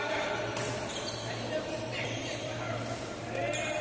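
Badminton rally on an indoor court: sharp strikes about every second and a half, over players' voices and a steady low hum.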